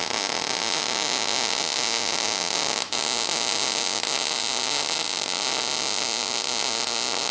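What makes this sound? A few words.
welding arc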